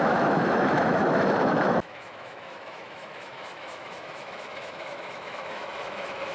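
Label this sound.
steam train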